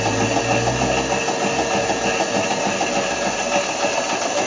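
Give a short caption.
Hotpoint HF8B593 washing machine running its final spin: the motor and turning drum give a steady, fast rhythmic whirr.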